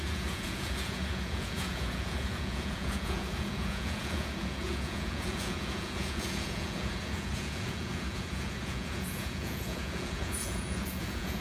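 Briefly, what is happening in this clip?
Covered hopper cars of a long freight train rolling past: a steady rumble of steel wheels on the rails.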